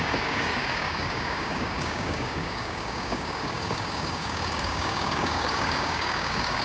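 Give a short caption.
Class 165 diesel multiple unit pulling away under power, its underfloor diesel engines working with wheel and rail noise.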